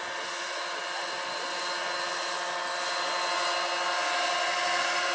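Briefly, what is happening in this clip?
Electric motor and rotors of a 700-size Lockheed XH-51 scale model helicopter in flight: a steady whine of several held tones, growing louder as the model comes closer.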